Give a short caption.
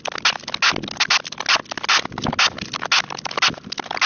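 Pressure-treated lumber being handled on sawhorses.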